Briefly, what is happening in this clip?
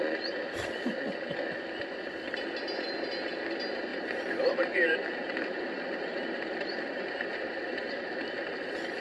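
Lionel maintenance-of-way kitchen sound car playing its idle sequence through its small onboard speaker: a recorded work-crew scene with men's voices talking over a steady background of work-site noise.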